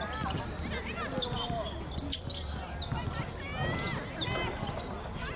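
Women footballers shouting and calling to each other on the pitch, short high calls throughout, with dull thuds of the ball being played.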